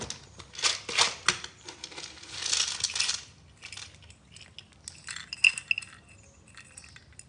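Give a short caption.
A dwarf cat crunching dry kibble from a glass bowl.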